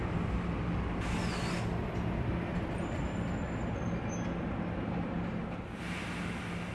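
NJ Transit bilevel commuter coaches rolling along the rails: a steady rumble of wheels with a constant low hum. A short hiss comes about a second in.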